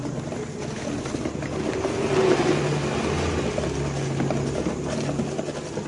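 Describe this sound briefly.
Syrian hamsters scurrying through loose shavings bedding: a dry rustling with quick little patters and scrabbles, over a low steady hum.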